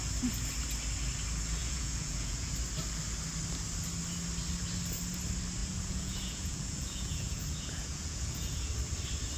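Insects droning steadily at a high pitch, over a constant low rumble.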